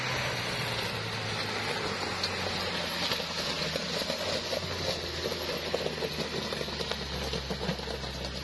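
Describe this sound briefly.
Mitsubishi L300 pickup's engine working steadily up a steep, slippery climb, with the chained rear tyres crunching over wet stones and mud.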